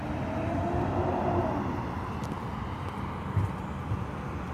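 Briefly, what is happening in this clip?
A car driving by on the street.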